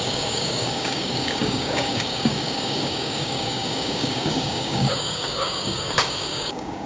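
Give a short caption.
A few sharp clicks and knocks.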